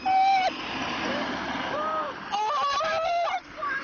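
Girls shrieking and squealing in short high-pitched bursts, one near the start, softer arching cries in the middle and a louder stretch of overlapping squeals just past halfway, over the rushing noise of passing road traffic.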